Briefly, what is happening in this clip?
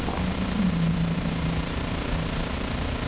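Frozen lake ice cracking and shifting, heard as a run of low moaning tones that come and go.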